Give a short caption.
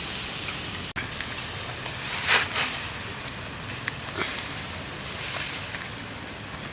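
Chicken sizzling on a wire grill over a charcoal fire, with the coals crackling in scattered sharp pops over a steady hiss.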